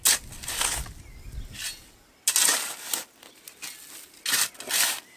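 Long-handled hoe chopping into dry, dusty soil, several separate strikes and scrapes with dirt flying off the blade.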